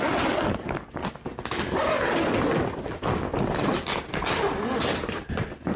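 Grow tent being handled close up: a side zipper pulled open and the fabric and crinkly reflective lining rustling, with a run of sharp clicks, knocks and thuds.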